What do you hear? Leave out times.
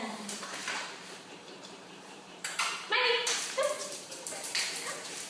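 A dog barking in short bursts.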